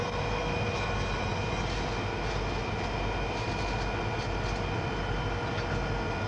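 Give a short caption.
Freight train passing: railcars rolling along the rails with steady droning tones.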